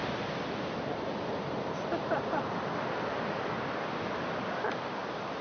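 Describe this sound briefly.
Ocean surf.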